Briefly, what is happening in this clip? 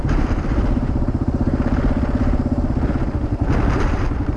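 Adventure motorcycle engine running at a steady note while riding along a dirt road.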